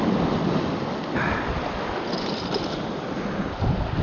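Ocean waves surging and washing over reef rocks, a steady seething surf.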